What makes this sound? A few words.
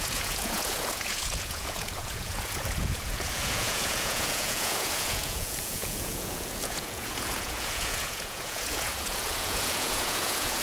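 waves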